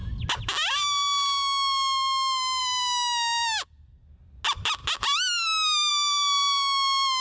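Primos Lil Dog open-reed coyote howler blown as an invitation howl in the voice of a young coyote. A few quick barks lead into a long, steady howl that falls off sharply at its end. A second set of barks follows, then a second long howl that starts a little higher and slowly sinks.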